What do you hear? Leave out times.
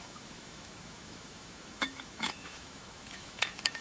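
A drink poured from a thermos flask into a cup, quietly, among scattered sharp clicks.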